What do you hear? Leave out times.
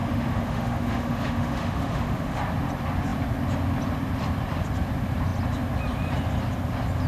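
Log train wagons rolling over a concrete rail bridge at a distance.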